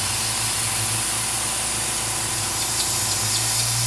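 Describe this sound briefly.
Tormach 440 CNC mill cutting hardened S7 tool steel with a 1/8-inch end mill at 1500 RPM, under a steady hiss from the chip-clearing nozzle blowing on the cut, over a low machine hum.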